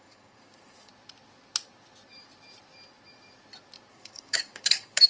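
Sharp clicks and light clatter of tools being handled on a workbench: a single click about two seconds in, then a quick cluster of louder clicks near the end. A faint run of short high beeps comes in between.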